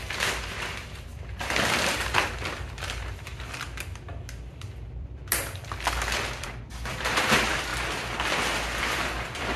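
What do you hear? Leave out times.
Large clear plastic cover sheet crinkling and rustling in long surges as it is pulled and gathered off a packing crate.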